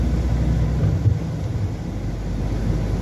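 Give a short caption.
Vehicle interior noise while driving on a wet motorway: a steady low engine and road hum with tyre noise.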